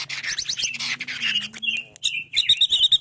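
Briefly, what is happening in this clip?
Silver-eared mesia singing.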